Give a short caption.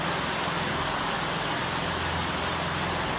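Steady, even background noise with a low hum that swells and fades irregularly underneath.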